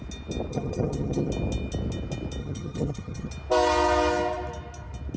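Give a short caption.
Nathan K3LA air horn on a CN EMD GP38-2 locomotive sounding the grade-crossing signal, long, long, short, long, over the diesel engines' rumble as the two locomotives draw near and pass.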